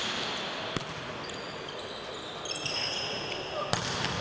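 Volleyball rally: three sharp smacks of the ball being hit, at the start, about a second in and near the end, over the steady noise of the crowd in a large hall.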